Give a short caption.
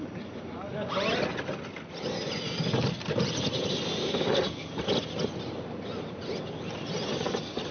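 Radio-controlled monster trucks running on a dirt track: electric motors whining and tyres scrabbling on dirt, with repeated knocks as the trucks land off jumps and bump the ramps.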